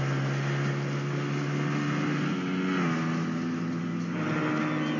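A motorboat engine running steadily, its pitch dropping slightly a little after two and a half seconds in.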